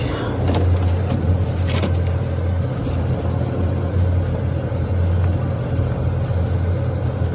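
Car engine running, heard from inside the cabin as a low, steady hum.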